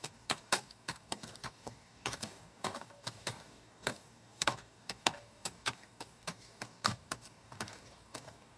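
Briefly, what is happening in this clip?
Sharp chopping and knocking strikes of hand tools working wood and earth: a few widely spaced knocks.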